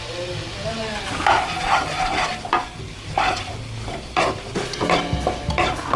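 Wooden spatula stirring and tossing chicken strips and vegetables in a nonstick wok, with irregular scrapes and knocks against the pan every half second to a second, over a light frying sizzle.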